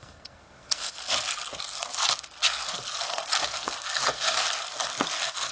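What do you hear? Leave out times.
Kitchen handling sounds of dough being worked in a glass bowl: scattered clicks and scrapes.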